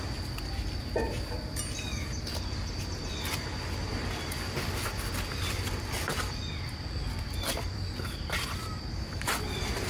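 Outdoor ambience: a steady high insect note, a few faint bird chirps, and scattered sharp clicks and knocks, the loudest about two-thirds of the way through. A short rustle comes near the end.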